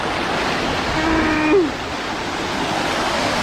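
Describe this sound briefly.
Stream water rushing and splashing down a narrow rock chute: a steady, unbroken rush.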